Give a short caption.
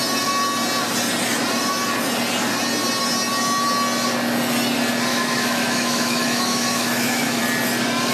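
Corded electric dog-grooming clippers running with a steady hum while shaving down a schnauzer puppy's matted coat.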